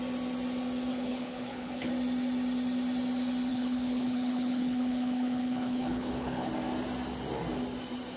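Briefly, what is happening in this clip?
CNC router running, its spindle giving a steady motor tone over a constant rush of machine noise.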